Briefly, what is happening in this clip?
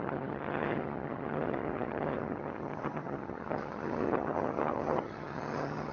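Wind rushing over the microphone of a cyclist's camera while riding in traffic, with the running engines and tyres of the cars around it.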